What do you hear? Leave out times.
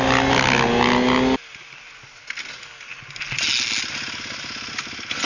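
Onboard sound from a Kawasaki KX450F, a single-cylinder four-stroke motocross bike, ridden hard on a dirt track. The engine revs up and drops back through the gears, with wind rushing over the helmet-mounted microphone.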